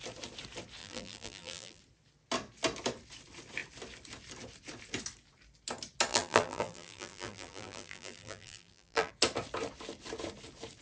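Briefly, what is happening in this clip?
Phillips screwdriver backing screws out of a desktop power supply's sheet-metal housing: four spells of rapid small clicks and scraping from the bit and the screw threads, with short pauses between them.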